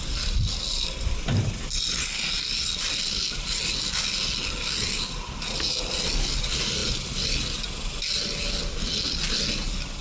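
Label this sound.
corn pouring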